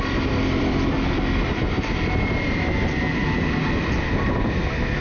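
Honda CRF 250 Rally motorcycle on the move: its single-cylinder engine runs steadily under a dense, even rush of wind noise.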